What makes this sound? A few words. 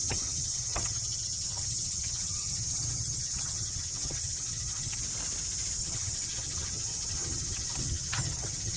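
footsteps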